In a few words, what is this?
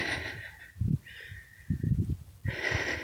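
breathing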